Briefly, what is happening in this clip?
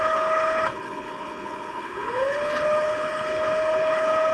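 Stepper motor of an SP-668 UHF antenna filter driving its variable capacitors through a gear train, retuning the filter to the bottom of its low range.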